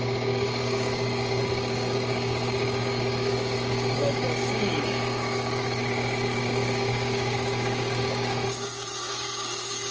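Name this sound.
trim saw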